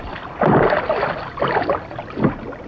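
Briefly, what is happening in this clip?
Rowboat being rowed steadily.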